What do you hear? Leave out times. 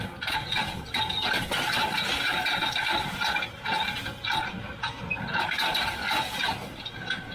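John Deere 348 small square baler and its #42 pan kicker running while towed through the field: a steady, dense clatter of knocks and rattles from the working machinery.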